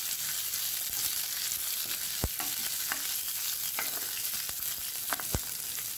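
Chopped capsicum, peanuts and curry leaves sizzling in hot oil in a nonstick pan, stirred with a plastic spatula. A steady hiss with a few sharp clicks, about two and a half seconds in and again near the end.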